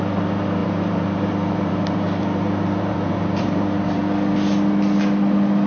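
Microwave oven running: a steady, even electrical hum, a little louder over the last couple of seconds, with a few faint ticks.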